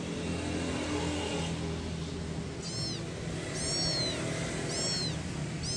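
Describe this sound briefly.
Young kitten meowing over and over: short, high-pitched calls that rise and fall, in runs with a couple of brief pauses. A low steady hum runs underneath.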